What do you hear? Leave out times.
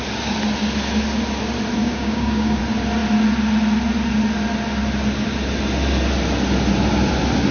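A heavy engine running steadily with a low hum, over the hiss of rain falling.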